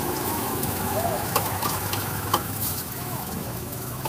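Metal spatula and tongs clinking against a steel wok while fried noodles are served, with two sharp clinks about one and a half and two and a half seconds in and a few lighter taps, over a low sizzle from the hot pan.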